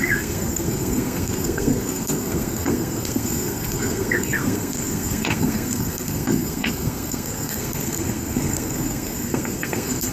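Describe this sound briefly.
Thin rolling pin clicking and knocking now and then against a metal tray as small rounds of flatbread dough are rolled out, a scatter of light irregular taps.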